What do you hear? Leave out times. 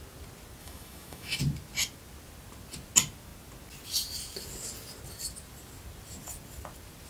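Carving knife taking small cuts in a wooden spoon handle: faint, short, crisp snicks at irregular intervals.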